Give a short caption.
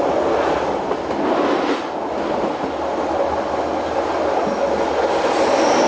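Metre-gauge electric train running over the rails: a steady rolling rumble.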